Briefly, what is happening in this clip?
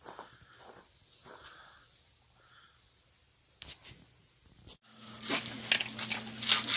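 Deployed car side-airbag fabric being handled and rustled, with scattered small clicks.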